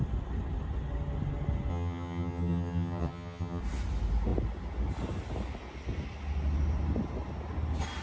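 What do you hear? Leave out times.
Semi truck's diesel engine running at low revs as the tractor-trailer reverses slowly.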